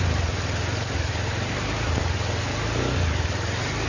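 A motor vehicle's engine running, a low hum that rises and falls a little, with a steady hiss behind it.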